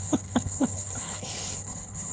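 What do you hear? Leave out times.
Cane Corso puppies yipping in rough play.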